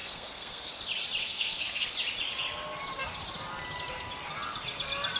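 Small birds chirping and twittering, with a dense run of quick chirps about half a second in and lighter chirping after.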